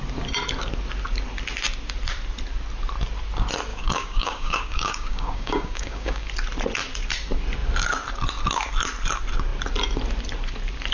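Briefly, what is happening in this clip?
Close-miked eating of crab: shells cracking and crunching, with chewing and sucking at the meat. The sharp crunches come over and over throughout.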